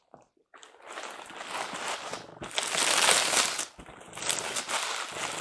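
Plastic bubble wrap crinkling and rustling as a boxed item is slid out of it and lifted, with a few faint ticks first and the loudest crinkling around the middle.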